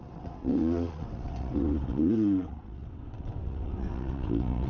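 Beta 300 RR two-stroke single-cylinder dirt bike engine revving in short bursts of throttle, rising and falling in pitch about three times in the first three seconds, then running at lower revs.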